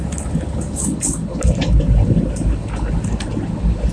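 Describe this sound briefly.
Car engine and tyre noise heard from inside the cabin while driving: a steady low drone, with scattered short clicks and knocks.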